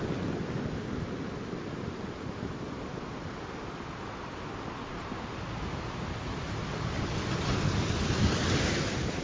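Sea waves breaking on a rocky shore: a steady wash of surf that swells into a louder, hissier breaking wave about seven and a half to eight and a half seconds in, then falls away just before the end.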